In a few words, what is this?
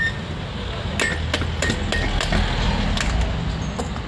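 metal parts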